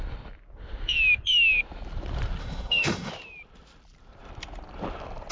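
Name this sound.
shotgun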